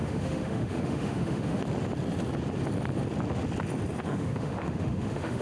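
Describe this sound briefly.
Steady wind rushing and buffeting over the microphone of a moving motorcycle, a constant low rumble throughout.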